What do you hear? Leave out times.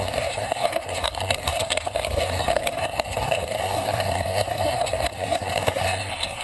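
Mountain bike descending a rough dirt trail, heard from a handlebar-mounted camera: a steady rush of wind and tyre noise with constant small knocks and rattles as the bike runs over the rough ground.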